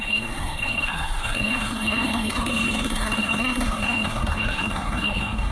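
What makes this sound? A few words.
reversing alarm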